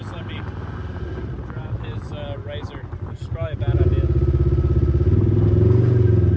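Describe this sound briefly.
Side-by-side UTV driving on a paved road.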